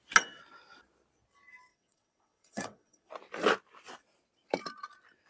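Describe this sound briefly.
A ratcheting farm jack being pumped by its long handle to lift a hay rake: irregular sharp metallic clicks and clanks as the jack takes each step up.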